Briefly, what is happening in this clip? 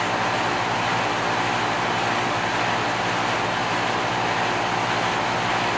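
2001 Carrier 5-ton air conditioner running steadily: a constant low hum under an even rushing noise, with no change in level or pitch.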